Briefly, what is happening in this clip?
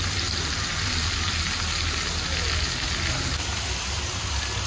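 Steady sizzling hiss from clay tagines cooking over charcoal braziers, with a low hum underneath.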